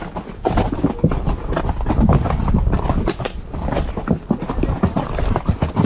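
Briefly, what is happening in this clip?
Horse hooves clopping on the trail as a series of irregular sharp strikes, over a steady low rumble.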